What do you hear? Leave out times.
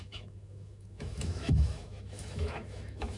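A few dull thumps of objects being handled and set down.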